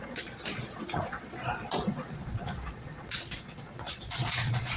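Scattered light clicks and clinks of a metal spoon against a pan and utensils, a handful of sharp ticks with a quick cluster near the end.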